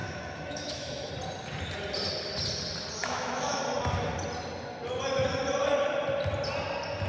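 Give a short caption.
Basketball being dribbled and bounced on a wooden sports-hall floor during play, the bounces echoing in the large hall, with players' shouting voices over it.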